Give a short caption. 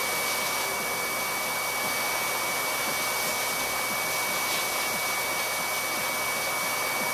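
A grooming shop's electric blower motor runs continuously.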